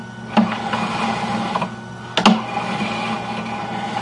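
Sewer inspection camera's push cable being pulled back out of the line, a steady mechanical rattle with two sharp knocks, about half a second and two and a half seconds in.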